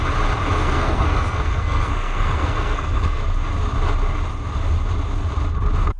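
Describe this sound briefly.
Loud, steady wind rushing over an action camera's microphone.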